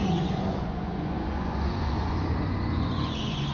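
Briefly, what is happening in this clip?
Go-kart running hard round an indoor track, heard from on board, its motor note rising and falling again and again as it brakes and accelerates through the corners.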